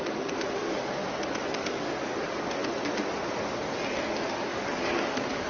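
G scale model freight cars rolling past on garden railway track: a steady rolling rush with many small, irregular clicks from the wheels on the rails.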